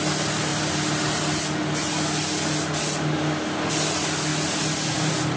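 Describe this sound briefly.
Paint spray gun hissing steadily as it lays red paint onto a car's body panel, with a steady hum underneath.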